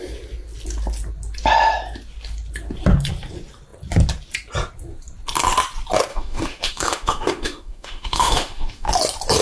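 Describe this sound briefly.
Close-miked chewing and crunching of soy-sauce-marinated raw crab (ganjang gejang), the shell bitten along with the meat.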